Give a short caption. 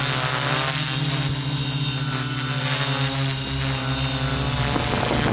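Multicopter drone's electric motors and propellers running with a steady buzzing whine, heard from the camera on board.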